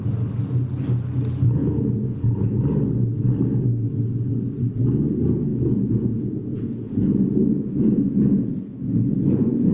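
Ford Mustang GT's 5.0 Coyote V8 running with its mufflers deleted and resonators still in place: a steady, deep exhaust rumble.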